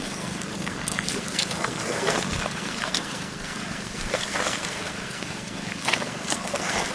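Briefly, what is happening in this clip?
Water lapping and splashing against the hull of a boat moving over calm sea.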